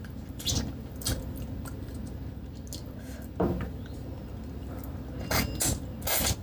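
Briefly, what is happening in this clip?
Close-up eating sounds of fish curry and rice eaten by hand.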